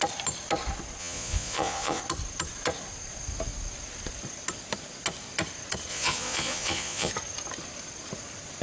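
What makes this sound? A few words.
chopping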